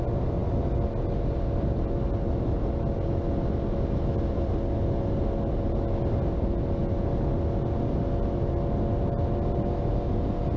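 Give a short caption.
Yamaha R1 inline-four with a Graves aftermarket exhaust cruising at a nearly steady engine speed, its note holding almost level over a dense low rumble of wind on the microphone.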